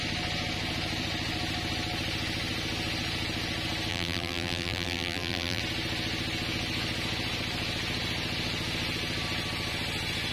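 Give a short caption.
Sawmill band saw running steadily as it rips a long pine board, a continuous hiss of blade through wood over the hum of the mill's motor.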